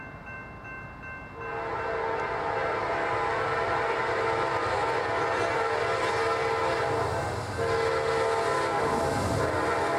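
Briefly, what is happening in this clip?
Norfolk Southern freight train's lead GE C40-9W locomotive approaching and sounding its air horn.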